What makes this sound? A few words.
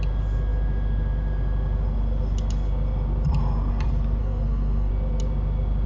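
computer mouse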